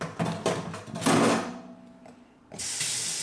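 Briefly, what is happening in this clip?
Kitchen clatter of dishes being cleared and put away: a run of clinks and knocks.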